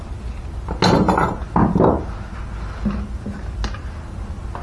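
Metal tools and small parts clinking and clattering on a workbench as they are shifted aside, with a burst of clatter between about one and two seconds in, then a couple of lighter knocks.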